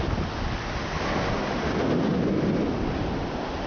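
Shallow surf washing in over the sand around the feet, a steady rush of water that swells about two seconds in, with wind buffeting the microphone.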